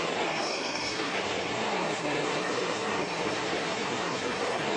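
Machinery of a french fries production line running: mesh-belt and slatted stainless-steel conveyors and their drives make a loud, steady mechanical din.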